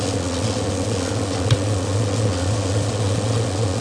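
Room tone: a steady low electrical hum with light hiss, and a single sharp click just under two seconds in.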